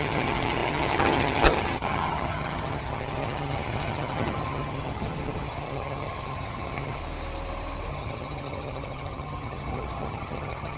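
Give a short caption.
Iveco Acco side-loading garbage truck's diesel engine running steadily as the truck moves up to the next bins.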